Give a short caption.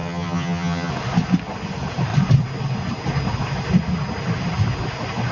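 Old ICF passenger coach running along the track, heard from inside: a steady low rumble with irregular louder jolts and a few short knocks.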